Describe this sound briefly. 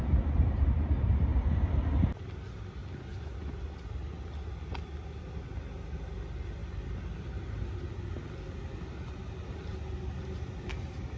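Steady low rumble of a moving road vehicle.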